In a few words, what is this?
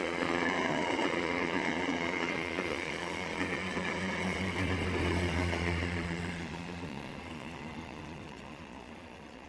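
train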